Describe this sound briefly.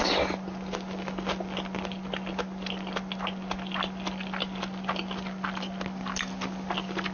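Close-miked chewing of salmon sushi: wet mouth sounds with many small clicks.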